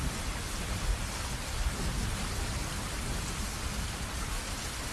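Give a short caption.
Steady rushing noise of heavy rain and fast-flowing floodwater.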